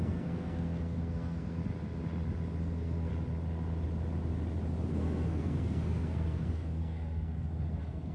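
A steady, low engine drone holding one pitch, over wind on the microphone.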